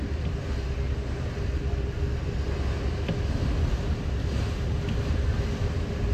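Passenger ferry's engine running steadily: a low rumble with a faint steady hum, mixed with water rushing past the hull and wind buffeting the microphone on the open deck.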